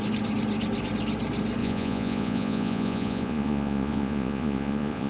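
Palms rubbed briskly together: quick, even swishes of skin on skin at about six strokes a second, stopping about three seconds in. A steady low hum sits under them.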